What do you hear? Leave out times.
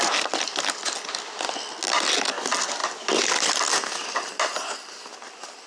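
Close-up eating sounds of fast food held right at the microphone: a string of noisy crunching and rustling bursts.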